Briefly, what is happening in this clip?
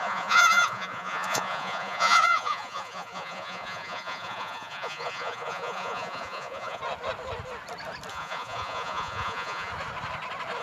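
A large flock of white domestic geese honking in a dense, overlapping chorus.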